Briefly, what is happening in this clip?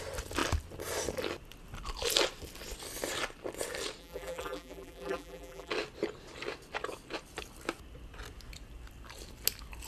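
Close-miked crunching bites and chewing of crispy breaded fried chicken.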